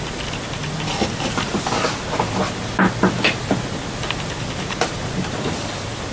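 Scattered light clicks and taps of a hand working around the alternator and belt pulleys in a car's engine bay, likely while routing a new serpentine belt. The sharpest tap comes about three seconds in.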